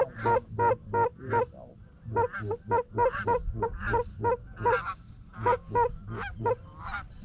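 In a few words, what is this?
goose call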